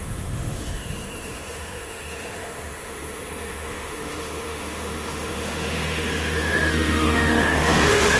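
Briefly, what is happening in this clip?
Motor vehicles passing on a nearby road: three passes, each swelling and fading away.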